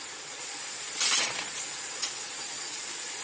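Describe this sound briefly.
Bamboo slats being lashed to a bamboo frame: scattered clicks, knocks and short rasps of bamboo and binding line being pulled tight.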